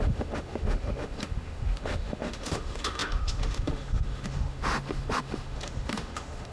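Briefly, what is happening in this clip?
Honey bees buzzing around the hive, with a steady low drone. Over it comes a busy run of sharp clicks and knocks as a bee smoker is handled and puffed.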